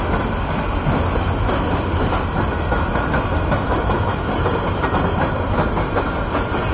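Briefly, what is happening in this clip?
A freight train of sand-filled gondola cars rolling past close by, with steady wheel-on-rail noise.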